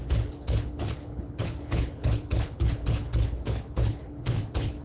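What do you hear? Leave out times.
Crumpled plastic bag dabbing paint onto a thin wooden windmill cutout lying on a tabletop: rapid, irregular taps.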